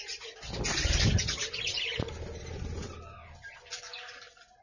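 Budgerigars chirping and chattering. About half a second in comes a loud burst of rustling lasting a few seconds, with one sharp click in the middle of it.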